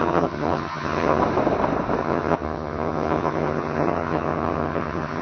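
Strong gusty wind buffeting the microphone, over the steady rumble and faint whine of an Airbus A340-313X's four CFM56 jet engines at low power as it taxis off the runway after landing.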